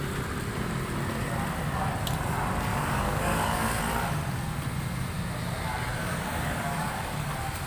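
Steady low rumble of road traffic with a hiss of rain over it, and one short sharp click about two and a half seconds in.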